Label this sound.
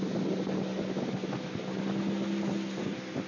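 outboard motor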